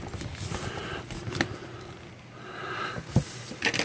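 Hands handling a plastic Marvel Legends Titus action figure: faint rubbing and a few small clicks. About three and a half seconds in, a light knock as the figure is set down standing on the table.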